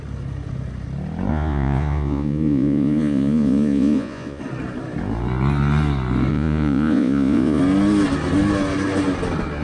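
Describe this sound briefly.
Dirt bike engine being ridden, revving up and down again and again, its pitch rising and falling with the throttle.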